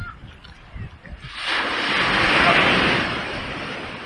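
A wave breaking on the beach. Its rushing wash swells from about one and a half seconds in, then fades over roughly two seconds.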